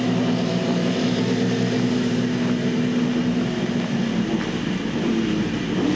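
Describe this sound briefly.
A motorcycle engine running steadily nearby.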